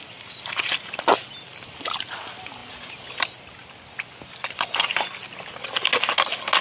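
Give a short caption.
Wet mud squelching and slapping as hands dig into it and scoop handfuls into a bucket, in two short bouts with a quiet stretch between.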